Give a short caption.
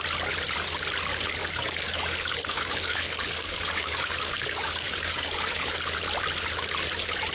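Water from a granite fountain splashing and running steadily as it falls into the basin, with a steady low hum underneath.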